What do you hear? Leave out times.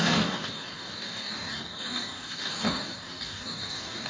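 Horizontal flow wrap machine running, wrapping bars in plastic film.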